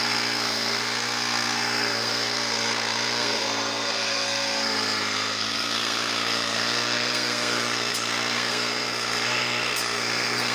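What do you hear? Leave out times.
Brush cutter's small engine running steadily at high speed.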